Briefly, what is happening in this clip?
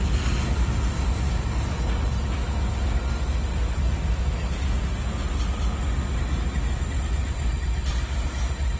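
Double-stack intermodal freight train rolling past: a steady rumble of the wheels on the rails.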